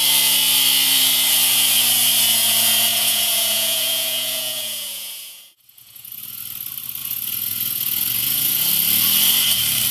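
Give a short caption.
Ducati Scrambler 800's air-cooled L-twin running through a MIVV GP slip-on exhaust while riding, over heavy wind hiss. The engine note climbs slowly and falls back as the bike accelerates and eases off.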